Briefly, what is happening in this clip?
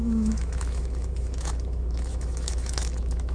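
Close-miked chewing and biting into a Whopper burger with mozzarella, with its paper wrapper crinkling and many small clicks, over a steady low hum.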